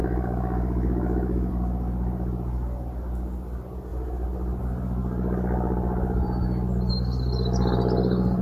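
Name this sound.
engine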